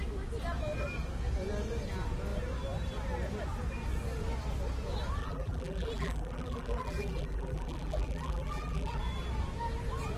120617 Central Park ambience, kids, voices, running, yelling NYC
Urban park ambience, kids, traffic, Central Park, NYC (2012). Sony M10.
city, kids